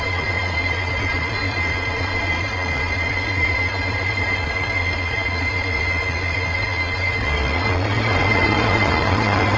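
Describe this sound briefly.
Cockpit sound of a CAP 10B's four-cylinder Lycoming piston engine and propeller running while the plane rolls on the ground.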